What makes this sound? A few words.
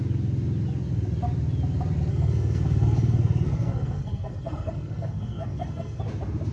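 chicken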